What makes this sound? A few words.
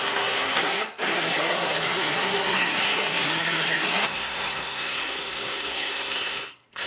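power tool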